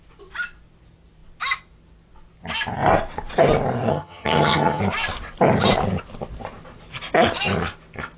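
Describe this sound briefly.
English Springer Spaniel barking and growling in play, 'talking back' to a plush hand puppet.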